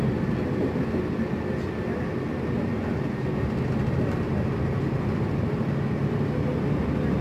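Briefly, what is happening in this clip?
Inside a New Flyer XN60 articulated natural-gas bus cruising at freeway speed.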